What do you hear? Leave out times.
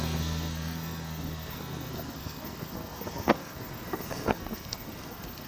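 Wind rushing over the bike camera's microphone while cycling, with a few sharp knocks as the bike jolts over bumps in the road.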